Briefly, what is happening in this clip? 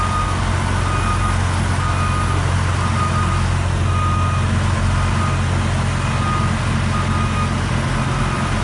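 Caterpillar wheel loader and its front-mounted Vohl VL-350 snow blower, which has its own 350 hp John Deere engine, running steadily.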